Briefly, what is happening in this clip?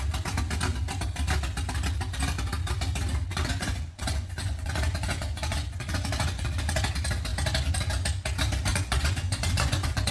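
A lifted late-1970s Ford pickup's engine running loud through its exhaust, a deep, steady sound with fast pulsing throughout.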